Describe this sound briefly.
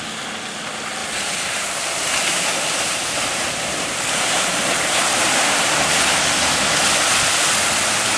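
Off-road 4x4 engine running as the vehicle drives through a shallow flooded stream, under a steady rush of water splashing and flowing, with wind noise on the microphone.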